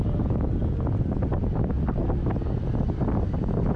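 Wind buffeting the microphone at a car's side window while driving, a loud, steady rumble with road noise underneath.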